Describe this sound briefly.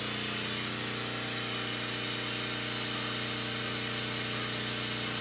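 Sperre marine air compressor running steadily, a constant low machine hum with a broad hiss over it.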